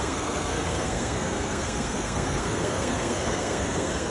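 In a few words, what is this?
stream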